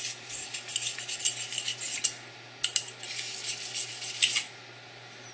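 Metal pistol parts being handled on the bench: a quick run of light clinks, scrapes and rubbing as a barrel is picked up, wiped and set among the other parts. It stops about four seconds in.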